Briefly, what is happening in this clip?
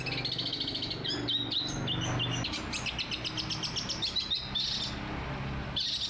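Caged long-tailed shrike (cendet) singing.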